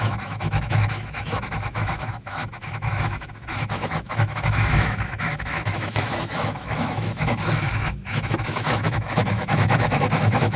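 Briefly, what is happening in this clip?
Pencil shading on drawing paper: quick back-and-forth strokes scratching on the paper, with a few brief pauses between runs of strokes.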